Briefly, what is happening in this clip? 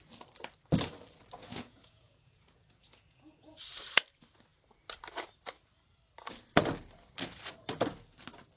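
Track saw, a plunge-cut circular saw riding a guide rail, cutting through a wooden formwork board.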